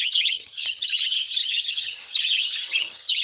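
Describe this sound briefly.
A flock of budgerigars chattering: many birds' warbles and short chirps overlap in a dense, high-pitched chatter with only brief lulls.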